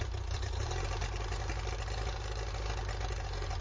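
Tohatsu-Nissan outboard motor idling steadily, fed cooling water through a garden hose at its lower unit, with its newly replaced water pump impeller. It starts abruptly and runs evenly, with no revving.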